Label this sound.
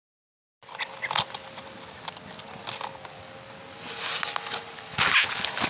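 footsteps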